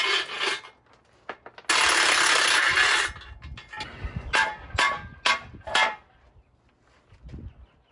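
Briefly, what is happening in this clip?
Hand tools on a steel BMW E36 suspension crossmember: ratchet rasps and metal knocks over a steady hum.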